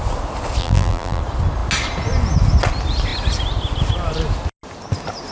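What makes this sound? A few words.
bird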